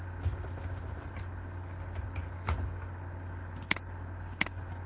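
Soft computer keyboard typing as faint scattered taps, then two sharp computer-mouse clicks less than a second apart near the end, over a steady low hum.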